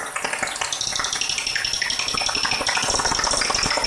Castlecomer Discovery Centre, Kilkenny, Ireland
Bats feasting on river midgets, Soprano Pipstrelles, Daubentons Bats etc...